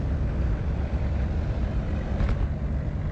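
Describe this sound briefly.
Road traffic heard from a bicycle riding alongside it: a steady low rumble of vehicle engines and tyres.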